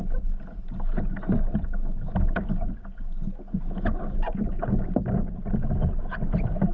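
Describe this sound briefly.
Muffled rushing water and knocking heard underwater from a kayak's bow-mounted GoPro during a re-entry roll.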